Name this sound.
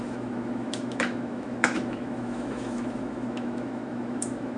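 electric screwdriver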